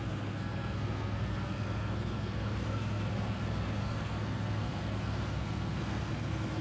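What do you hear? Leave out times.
Heavy-haul truck diesel engines running as the convoy crawls past, a steady low drone with rolling noise from the many-axle trailer.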